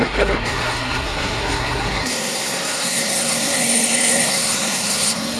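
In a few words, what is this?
hatchet sharpening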